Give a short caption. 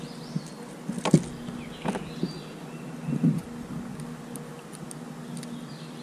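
Handling noises as a small bass is brought in beside a plastic kayak and a lure is worked out of its mouth: a few scattered knocks and clicks.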